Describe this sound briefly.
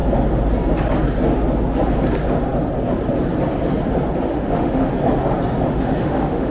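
Airport concourse ambience: a steady low rumble of air handling and crowd murmur, with wheeled suitcases rolling over the hard floor.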